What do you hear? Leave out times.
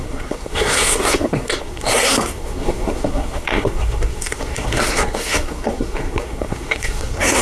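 A person chewing pork trotter pieces with wet smacking and crunching at irregular intervals.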